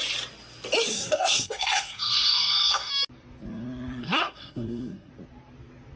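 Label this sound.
kitten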